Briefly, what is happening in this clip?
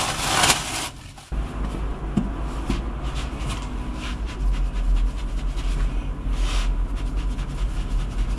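Hands pressing and stretching a ball of Neapolitan pizza dough on a wooden board dusted with semolina: soft rubbing and scraping of dough and grit against the wood, with scattered light knocks.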